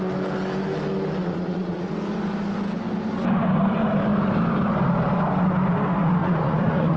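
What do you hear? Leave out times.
Engines of several banger racing cars running hard around the oval in a steady, loud mixed drone.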